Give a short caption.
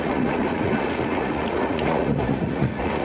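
Patna–Howrah Jan Shatabdi Express running on the track, heard from aboard the train: a loud, steady rolling noise of wheels on rails.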